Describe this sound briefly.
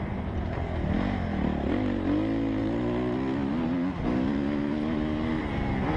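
Suzuki motocross bike's engine, heard close-up from the rider's helmet camera, revving up and falling back over and over as the rider accelerates, shifts and rolls off along a dirt track.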